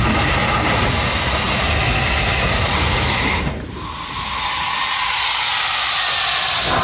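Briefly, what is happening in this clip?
Air and spray hissing in and out of a blowhole-like opening in coastal lava rock, pushed by the surging surf, with the sea breaking around it. The hiss comes in long swells with short lulls between them.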